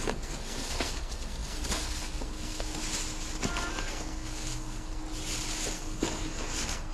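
Footsteps on a wooden deck and plastic grocery bags rustling as they are carried, with scattered knocks. A faint steady hum comes in about one and a half seconds in.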